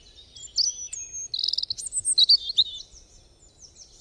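Birds singing and chirping, with many short whistled notes and a rapid trill about one and a half seconds in, then fading away near the end.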